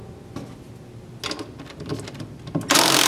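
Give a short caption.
Cordless impact driver with a socket spinning off the pulley nuts of a washer's belt drive.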